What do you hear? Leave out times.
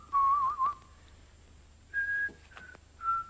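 Someone whistling a slow tune in short, wavering phrases.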